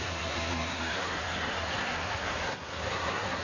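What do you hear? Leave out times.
Scania R560 V8 truck engine running loud and steady, heard from inside the cab in a concrete tunnel.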